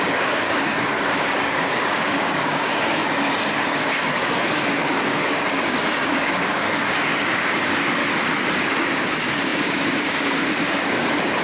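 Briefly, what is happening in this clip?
Freight train locomotive horn sounding four long blasts as the train approaches.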